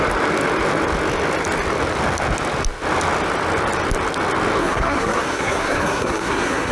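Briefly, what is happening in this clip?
Fat bike rolling along a packed-snow trail, heard from a camera mounted on the bike: steady noise from the wide knobby tire on snow with scattered ticks and knocks over the bumps.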